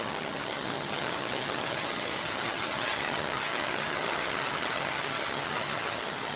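Sea surf breaking on a rocky shore: a steady rush of waves and spray that swells slightly about two seconds in.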